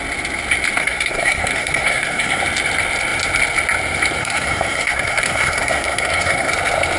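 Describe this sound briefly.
Underwater ambience heard below the surface: a steady watery hiss with many scattered sharp clicks.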